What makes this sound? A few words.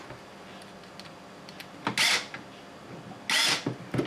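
electric screwdriver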